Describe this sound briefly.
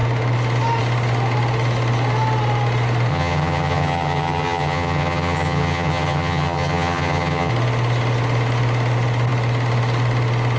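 Film projector running steadily through the reel, an even mechanical whirr with a loud low hum.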